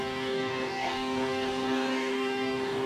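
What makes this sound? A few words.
thickness planer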